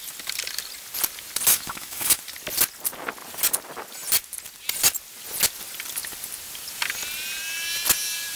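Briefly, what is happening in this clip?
Hammer driving nails into wooden boards.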